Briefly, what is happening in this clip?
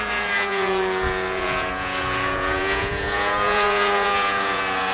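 Extra 300 58-inch RC aerobatic plane flying overhead, its motor and propeller note swinging up and down in pitch as it manoeuvres.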